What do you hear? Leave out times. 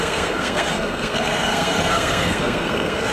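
Traxxas E-Maxx RC monster truck's electric motor whining, its pitch gliding up several times as the truck speeds up.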